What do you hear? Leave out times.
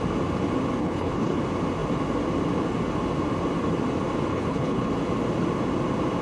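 Steady hum and hiss of a car's engine and road noise heard inside the cabin.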